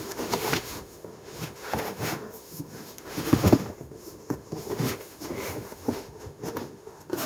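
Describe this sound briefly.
Cardboard ammunition boxes of shotgun shells being handled and repacked: irregular rustling, scraping and light knocks.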